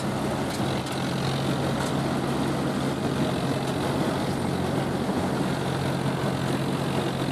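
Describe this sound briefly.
Swaraj 963 FE tractor-mounted combine harvester working in the crop: a steady engine drone mixed with the running of the harvester's belts, pulleys and cutting gear.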